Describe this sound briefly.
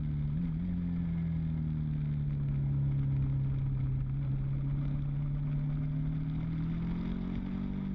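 Suzuki TL1000 V-twin motorcycle engine heard onboard on a track lap, with wind rushing over the microphone.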